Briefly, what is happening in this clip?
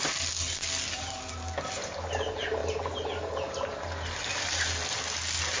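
Red-hot leaf-spring-steel throwing knife quenched in a water trough.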